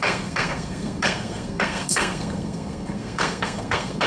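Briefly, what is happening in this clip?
Chalk tapping and scratching on a blackboard while writing: a string of short, irregular taps and brief strokes.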